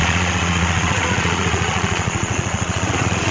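Small motorcycle engine running steadily, a fast, even putter.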